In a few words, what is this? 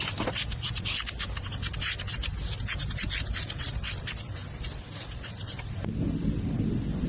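rubbing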